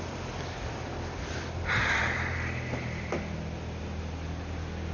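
2015 BMW 640i's N55 turbocharged straight-six idling steadily while suffering intermittent misfires, later traced to an aftermarket spark plug. A brief rushing hiss comes about one and a half seconds in, and a single click about three seconds in.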